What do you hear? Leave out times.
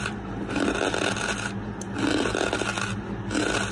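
Charcoal being bitten and chewed right at the microphone.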